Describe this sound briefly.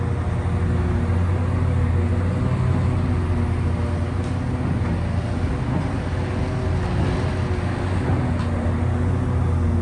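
Hitachi Zaxis 670 excavator's diesel engine and hydraulics working under load while digging.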